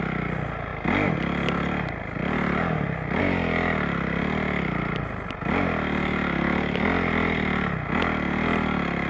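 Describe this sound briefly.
Honda CRF450R's single-cylinder four-stroke engine revving up and down over and over as the dirt bike works through deep snow.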